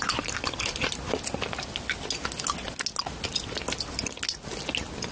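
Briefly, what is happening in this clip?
Close-miked ASMR biting and chewing of a wrench-shaped chocolate: irregular crisp snaps and crunches, with wet mouth sounds between bites.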